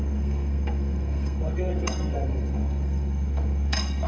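Light metallic clinks of metal parts being handled, sharper and ringing near the end, over a steady low hum.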